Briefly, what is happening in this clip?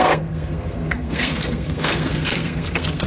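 Hands rummaging through dry debris and small plastic and metal scraps on the floor of a rusty steel enclosure: scattered crunches, rustles and light clicks, echoing off the metal walls.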